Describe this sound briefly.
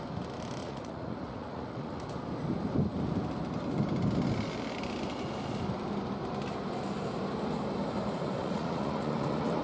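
Metra bilevel commuter cars passing close by, a steady rumble and clatter of wheels on the rails.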